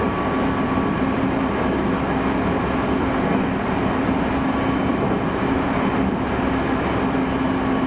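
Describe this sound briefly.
Meitetsu 3100 series electric train running at a steady speed, heard from inside the car: a continuous rumble of wheels on rail with a steady whine of a few notes from the traction motors and gearing.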